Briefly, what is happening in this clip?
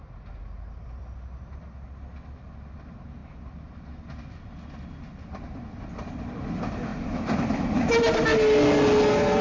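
Bangladesh Railway's Rupsha Express, a passenger train with PT INKA-built coaches, approaches and passes close by at speed.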